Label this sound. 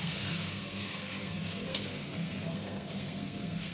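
frying masala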